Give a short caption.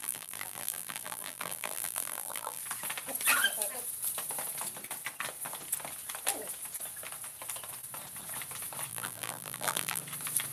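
Free-range village chickens calling and pecking at feed bowls.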